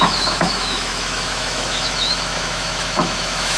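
Kato HD1430 excavator engine idling steadily, with several sharp metal knocks as a steel mounting pin is worked through the bracket of a hydraulic rock breaker.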